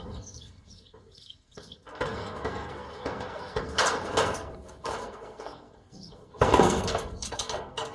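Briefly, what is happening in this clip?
Clanks, knocks and rattling of a pickup truck's sheet-metal bed and side rack as a person climbs onto it and moves about on it.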